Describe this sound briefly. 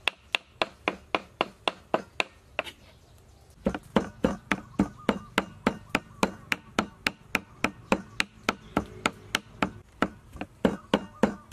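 Cleaver mincing raw fish flesh on a round wooden chopping block.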